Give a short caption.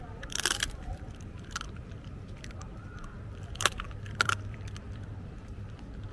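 Shetland sheepdog chewing on a chew, giving a few sharp, short crunches.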